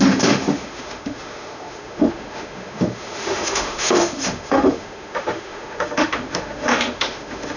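Wooden cabinet panels knocking and clunking as they are handled and fitted together, several separate knocks spread through.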